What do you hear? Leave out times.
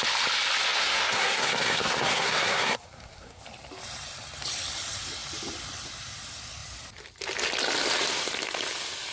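Cooking in a steel wok over a wood fire, in several short cuts.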